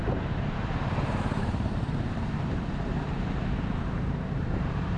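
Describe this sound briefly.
City road traffic heard from a moving car: a steady engine and road rumble.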